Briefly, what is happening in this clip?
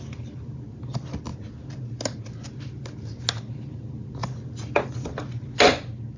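Trading cards being handled and flipped through by hand: scattered light clicks and slides of card against card over a low steady hum.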